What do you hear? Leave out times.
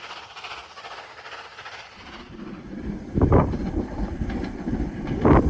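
Steam locomotive 45627 Sierra Leone, an LMS Jubilee class 4-6-0, running through on the main line.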